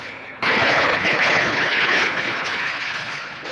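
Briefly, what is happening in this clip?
Electric arc welding on steel gate bars: three runs of crackling hiss, each starting abruptly.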